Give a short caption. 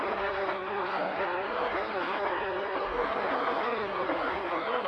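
FPV quadcopter's motors and propellers running steadily, heard from its onboard camera as a whine under rushing air.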